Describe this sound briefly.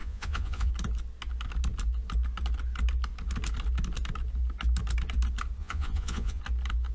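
Logitech K230 wireless membrane keyboard being touch-typed fast and without pause, at about 60 words per minute: a dense, quite loud clatter of keystrokes with a low thud under them, easing only for a moment now and then.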